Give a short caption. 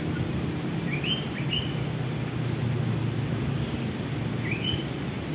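Small birds chirping.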